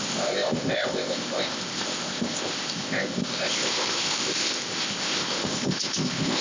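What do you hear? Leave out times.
Wind buffeting the microphone and water rushing past the hull of a sailboat under way.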